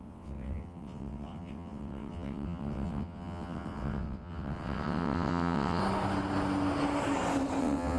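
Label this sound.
motorcycle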